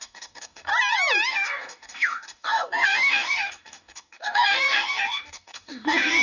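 Rubber squeaky toy squeezed again and again, giving about four warbling squeaks a second or so apart, each with a fast wavering pitch. Short downward swoops come between the squeaks.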